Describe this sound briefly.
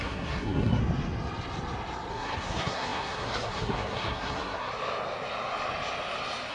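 Model jet turbine engine of about 30 kg thrust on a large radio-controlled Dassault Mirage 2000, a continuous jet whine and rush. It swells and sweeps down and up in pitch as the jet passes through its manoeuvres.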